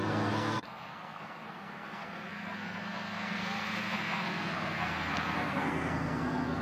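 A steady car engine hum that cuts off abruptly about half a second in. It is followed by the road noise of cars driving past, a broad rush of tyres and engines that swells through the middle and eases off near the end.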